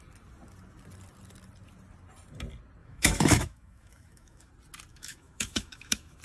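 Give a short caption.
Plastic toy vehicles being handled and knocked against a hard surface and each other.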